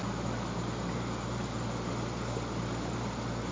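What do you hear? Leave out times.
Steady rush of aquarium water with a low pump hum.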